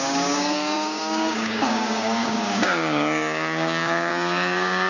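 Rally car engine revving hard under acceleration, its pitch climbing steadily. About halfway through the sound breaks and drops sharply in pitch, then climbs again.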